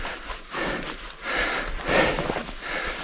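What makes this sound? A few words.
breathing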